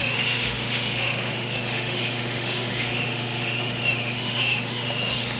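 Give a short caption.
Newly hatched quail chicks peeping.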